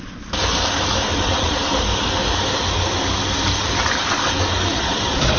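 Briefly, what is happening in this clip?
Tap water running steadily into a metal pot as leafy greens are washed by hand.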